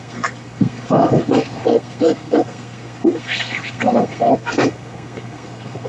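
Brush scrubbing on watercolour paper: short, faint back-and-forth strokes, about three a second, in two bursts, lifting paint out of the neck area.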